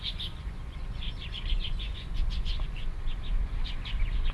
Zhiben, Taiwan - Sparrow
Traffic Sound, Birds singing, Sparrow, Binaural recordings, Zoom H4n+ Soundman OKM II ( SoundMap20140117- 4)
17 January, 13:41